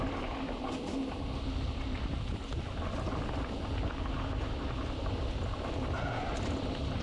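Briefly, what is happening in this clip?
Mountain bike riding fast down a dirt singletrack: tyres rolling over dirt and dry leaf litter and wind on the microphone make a steady rushing noise, briefly easing a few times.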